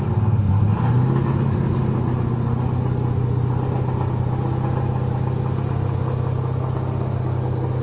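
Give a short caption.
The Cobra R's V8, running a 5.8-litre Shelby GT500 aluminium block, idling.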